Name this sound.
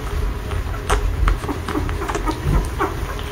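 puppy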